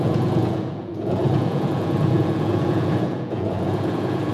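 Electric domestic sewing machine stitching through cloth at a fast, steady rate. It eases off briefly twice, about a second in and again past the middle.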